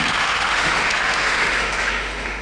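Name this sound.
applause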